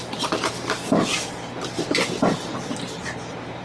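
A cardboard keyboard box being fetched and handled: a scattering of short knocks and rustles during the first two and a half seconds, then a quieter stretch.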